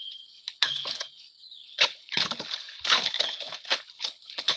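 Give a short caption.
Oil palm pruning chisel (dodos) on a long pole hacking at the frond bases of an oil palm trunk: repeated sharp chops and cracks, often in quick runs, with short pauses between.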